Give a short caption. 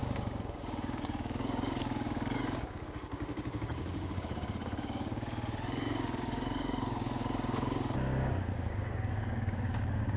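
Honda CRF230F dirt bike's air-cooled single-cylinder four-stroke engine running on a trail ride, its note rising and falling with the throttle.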